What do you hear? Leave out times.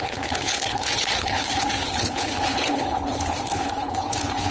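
Butcher paper and aluminium foil crinkling and rustling in short crackles as hands fold and press them around a brisket, over a steady mechanical hum.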